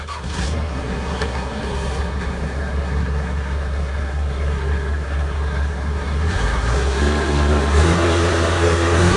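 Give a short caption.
Bobcat 763 skid steer loader's diesel engine running, first at a low idle.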